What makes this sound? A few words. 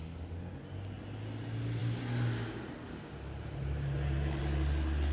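vehicle engine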